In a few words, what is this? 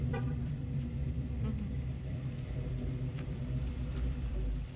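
hot rod engine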